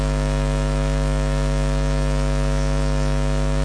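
Steady electrical mains hum in the recording's audio, a low buzz with many overtones that does not change.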